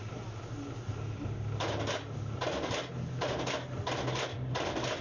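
Shoe-repair machine running with a steady electric motor hum. From about one and a half seconds in come five short mechanical strokes, less than a second apart, as a shoe heel is worked under the machine's head.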